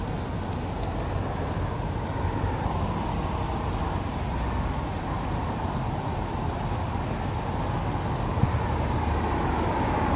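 Steady freeway traffic noise: a low rumble and tyre roar, growing louder near the end.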